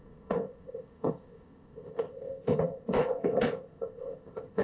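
A series of sharp clicks and knocks on a plastic snake tank and its lid as a hand reaches in, with several quick knocks close together in the middle.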